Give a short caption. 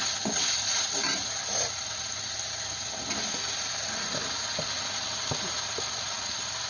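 Chopped gourd and taro stalks sizzling in hot oil in a metal kadhai. A metal spatula scrapes and stirs through them.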